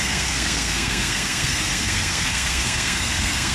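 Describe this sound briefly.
Several waterfalls splashing down a rock face into a swollen river, a steady rushing of falling water.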